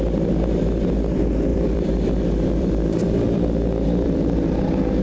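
Motorcycle engines running steadily at riding speed in traffic, under heavy wind rush on the microphone.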